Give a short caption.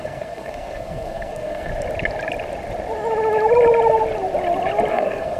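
Swimming-pool water heard from a submerged camera: a steady muffled underwater hum, with three stretches of muffled, wavering voices carried through the water.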